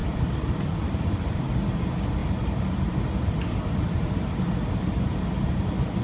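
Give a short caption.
Steady cabin noise inside an Airbus A320 on final approach: the rumble of the jet engines and airflow past the fuselage, heaviest in the low end, with a faint steady whine above it.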